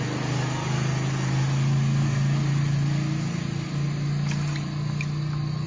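Steady low hum of a running motor, with a few light water splashes near the end.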